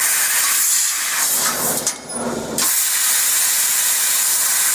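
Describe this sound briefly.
Fiber laser tube cutter cutting a rectangular steel tube: a loud, steady hiss of assist gas from the cutting head.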